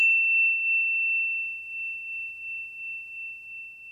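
A single high, clear bell-like ding ringing out and slowly fading, with a gentle pulsing wobble in its loudness; it is nearly gone by the end.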